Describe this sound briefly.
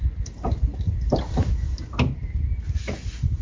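Low, uneven wind rumble on the microphone, with scattered sharp clicks and short squeaks as a spinning fishing reel is cranked and a fish is brought in.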